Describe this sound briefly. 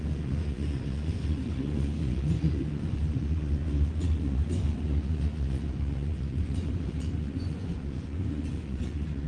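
BNSF freight train's cars rolling past: a steady low rumble of wheels on rail.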